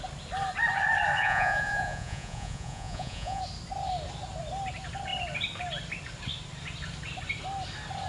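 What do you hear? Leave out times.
Birds calling outdoors: a steady string of short repeated calls and scattered high chirps.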